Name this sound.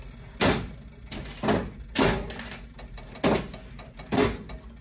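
knife chopping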